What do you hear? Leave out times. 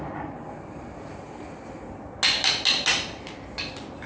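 Hard plastic toy blocks and a plastic toy truck knocking and clacking together as a toddler handles them.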